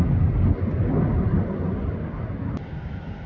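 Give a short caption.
Jet engines of a climbing Boeing 757 rumbling loudly and fading.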